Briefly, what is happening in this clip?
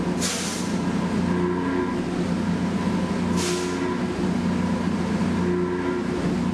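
Loram rail grinder LRG-32 grinding the rails: a loud, steady mechanical drone from the machine's engines and grinding units, broken several times by short bursts of hiss.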